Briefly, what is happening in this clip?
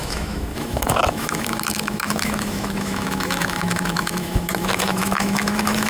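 Irregular small clicks, taps and rattles of hands working the screw and the metal mounting bracket of an ATV's starter relay (solenoid) loose.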